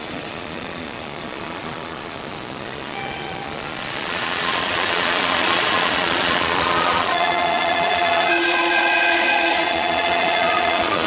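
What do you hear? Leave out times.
A 700 series Shinkansen train arriving at a station platform.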